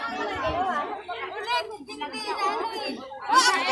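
Several people talking over one another in casual chatter, with a voice growing louder near the end.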